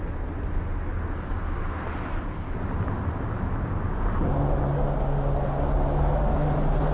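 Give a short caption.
Vehicle tyres running over a steel grated bridge deck: a continuous low rumble.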